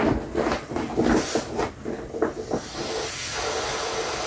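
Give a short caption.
Vinyl (PVC) hull of a deflated Intex Wave Rider GP500 inflatable jet ski crinkling and crackling as it is folded and handled.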